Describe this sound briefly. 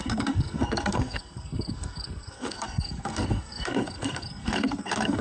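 String-trimmer head of a DR walk-behind trimmer mower being turned and unscrewed by hand off its loosened retaining bolt, with irregular clicks and knocks of the plastic spool and metal parts as it turns.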